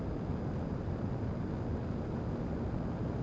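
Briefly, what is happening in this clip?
Parkzone Radian electric glider under power, heard from its onboard camera: the electric motor and folding propeller running steadily while it climbs, mixed with a loud, steady rush of air over the microphone. A faint hum comes and goes underneath.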